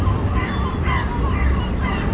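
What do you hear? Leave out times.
A bird calling in the background.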